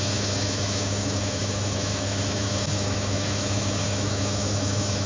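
Pork and vegetables sizzling steadily in a hot wok as they stir-fry, an even hiss with a steady low hum underneath.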